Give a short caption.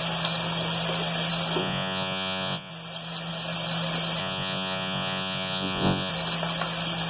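Chopped onion and garlic sizzling steadily as they fry in a little oil in an aluminium pan.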